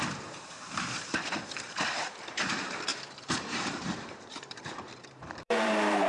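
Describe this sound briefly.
Rally car sliding on tarmac, a rough skidding hiss broken by several sharp knocks.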